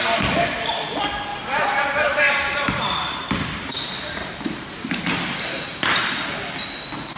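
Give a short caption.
Basketball bouncing on a hardwood gym floor during play, with voices of players and spectators calling out, echoing in a large gym.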